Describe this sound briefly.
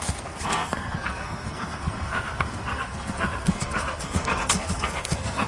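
Hoofbeats of a ridden Haflinger horse moving over grass turf, a continuous run of footfalls.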